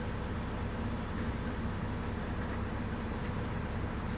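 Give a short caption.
Heavy diesel engine running steadily with a low rumble, heard from inside a machine's cab.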